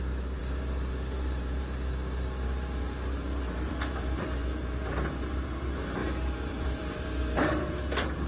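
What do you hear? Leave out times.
Komatsu PC130 hydraulic excavator's diesel engine running steadily under working load.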